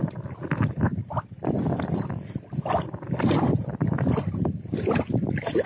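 Choppy lake water lapping and sloshing close by in uneven surges, with wind buffeting the microphone.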